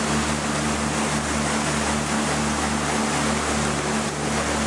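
Motorboat engine running at a steady speed, heard from on board, over a constant rush of water.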